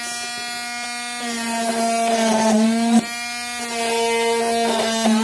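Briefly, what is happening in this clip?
A mini rotary grinder with a wire brush hissing as it scours the painted aluminium of a drink can. After a short break the tool's motor runs with a steady high whine against a plastic bottle, getting louder and harsher in short bursts each time it is pressed in.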